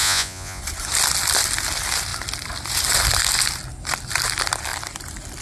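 Footsteps in sneakers crunching and crackling through dry fallen leaves, twigs and acorns, one step after another with brief pauses between.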